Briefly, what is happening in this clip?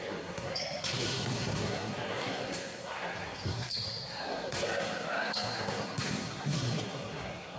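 Volleyballs being struck by hands and arms and bouncing off the court floor, repeated sharp hits throughout, echoing in a large sports hall. Players' voices call and chat throughout.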